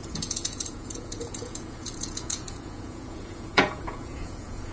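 Quick run of small plastic clicks and rattles from handling a small dropper bottle and its dropper cap beside a plastic cup, with one louder short knock about three and a half seconds in.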